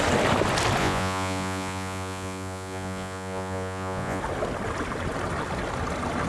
老梅海岸 Shimen Dist., New Taipei City - The sound of the waves